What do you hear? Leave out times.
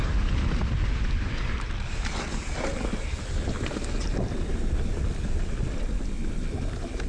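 Wind buffeting the GoPro microphone as a mountain bike rides fast down a dirt trail, with the rumble of the ride and scattered knocks and rattles from the bike over bumps.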